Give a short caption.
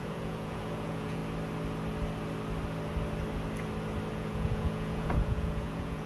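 Mouth-closed chewing of a forkful of fried spaghetti: a few sharp clicks and soft low thumps.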